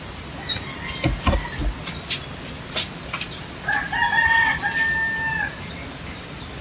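A faint single rooster crow, one pitched call of nearly two seconds with a brief break in the middle, starting about three and a half seconds in. A few faint clicks come before it.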